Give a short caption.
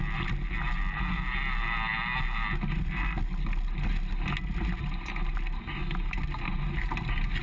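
Single-speed mountain bike ridden over a leaf-covered, rocky trail, picked up through the bike's frame: continuous rumble and rattle of the bike and its knobby tyres on leaves and rock, broken by frequent knocks from bumps.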